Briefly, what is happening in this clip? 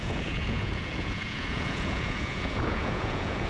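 MetroboardX electric skateboard rolling fast over a gravel trail: a loud, steady rumble of its air-filled wheels on gravel, mixed with wind on the microphone. A faint high whine from the belt-driven motors comes and goes.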